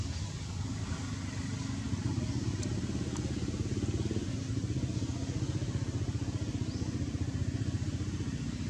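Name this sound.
engine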